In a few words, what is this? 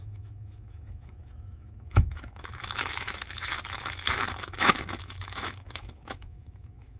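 card pack wrapper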